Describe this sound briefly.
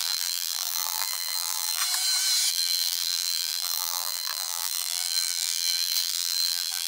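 Roborock S4 Max robot vacuum running on carpet at max suction, heard sped up: a steady high whine with slowly sweeping tones above it.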